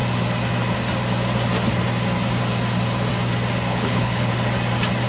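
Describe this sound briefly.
Electric fan running with a steady low hum, and two faint taps late on.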